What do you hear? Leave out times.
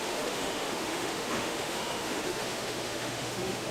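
Steady splashing and bubbling of water circulating in live seafood tanks.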